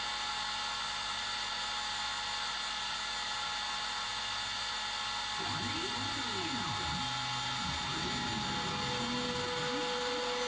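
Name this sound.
CNC router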